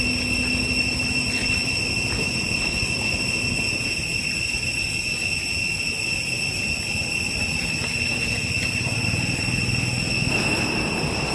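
Forest insects droning steadily at one high pitch, unbroken throughout, over a low background rumble.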